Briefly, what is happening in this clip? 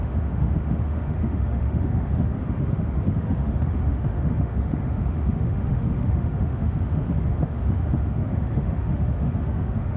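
Wind buffeting the phone's microphone: a steady, deep rumbling noise that flutters in loudness throughout.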